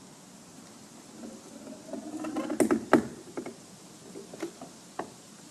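Futuro House's fibreglass hatch door, with its stairs built in, swinging up and shutting. A creaking scrape gives way to two sharp knocks as it closes and latches, followed by a few lighter clicks.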